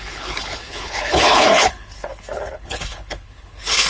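A rigid cardboard gift box's lid rubbing as it slides off its base, one brief rub about one and a half seconds in, with faint paper and cardboard rustles around it.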